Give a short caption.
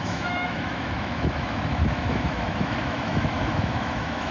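Fire apparatus engines running in the station with a low rumble and scattered knocks.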